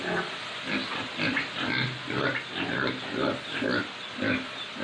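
Domestic pigs grunting, a run of short repeated grunts about two a second.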